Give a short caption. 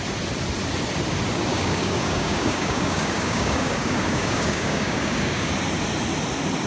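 Steady rushing noise of ocean surf and wind.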